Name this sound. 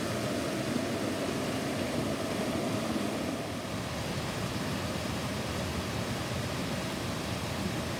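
creek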